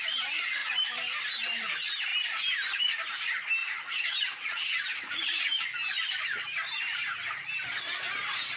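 A large flock of broiler chickens squawking and peeping all at once, many short high calls overlapping without a break, while birds are being grabbed by hand for harvest.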